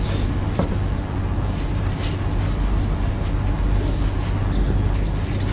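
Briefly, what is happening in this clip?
Handwriting strokes: a series of short, irregular scratches of a writing tool on a surface, over a steady low hum.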